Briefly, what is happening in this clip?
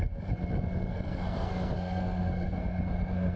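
Ministox stock car's engine heard from inside the cockpit under race driving, its revs rising and falling again and again through the laps, with a steady high whine running alongside.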